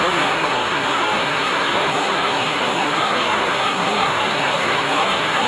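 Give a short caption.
Water falling steadily over a tiered stone cascade, a constant rushing splash.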